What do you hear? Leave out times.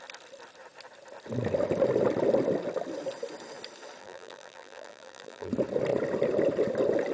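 Scuba regulator exhaust bubbles heard underwater.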